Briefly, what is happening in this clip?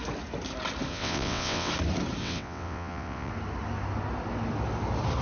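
Live carp sliding out of a drum tank on a pickup and dropping into a pool, with wet knocks and splashes.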